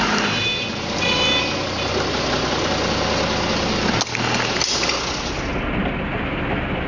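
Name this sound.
forklift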